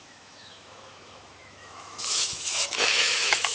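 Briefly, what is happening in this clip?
Hands handling a carved birch kuksa cup.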